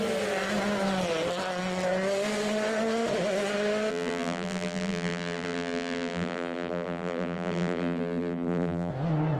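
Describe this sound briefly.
Hyundai i20 WRC rally car's 1.6-litre turbocharged four-cylinder engine at full throttle. The engine note climbs and breaks at several gear changes.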